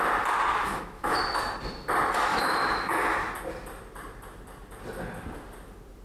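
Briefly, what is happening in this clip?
Table tennis rally: the ball clicking back and forth off bats and table in quick succession, echoing off the room's hard walls.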